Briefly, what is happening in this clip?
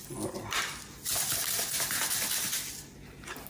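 A spice-rub shaker bottle being handled and its cap worked open: quick runs of small plastic clicks and the rub rattling inside.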